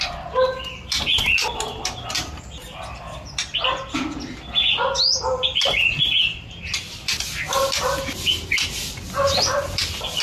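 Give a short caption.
A caged white-rumped shama hopping and fluttering about its bamboo cage, with many sharp clicks and short whistled chirps and notes throughout.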